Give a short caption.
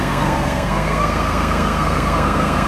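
Amphibious ATV's engine running steadily as it drives through water.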